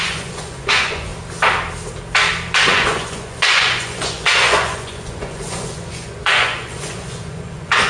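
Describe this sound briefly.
Long wooden spear shafts clashing in sparring: about a dozen sharp clacks at irregular intervals, some in quick pairs, each ringing out in the hall.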